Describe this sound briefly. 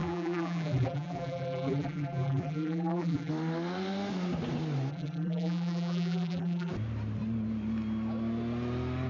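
Rally car engines being revved hard, the pitch repeatedly climbing and dropping with each gear change and lift-off.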